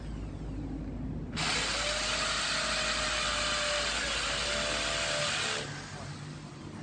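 Hammer drill boring into a concrete beam overhead, running steadily for about four seconds from a little after a second in, then stopping. It is drilling the hole for a metal plug anchor.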